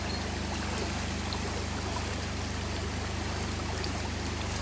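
Shallow, fast-flowing rocky stream, water rushing over stones in a steady, even rush.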